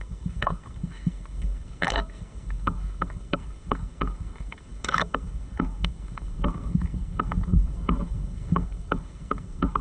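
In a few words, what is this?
wind noise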